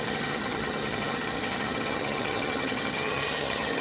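Air-cooled 5 hp Yamaha boat engine running steadily, with a slight rise in pitch about three seconds in.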